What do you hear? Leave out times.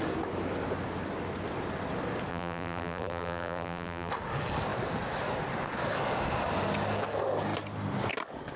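Skateboard wheels rolling on concrete.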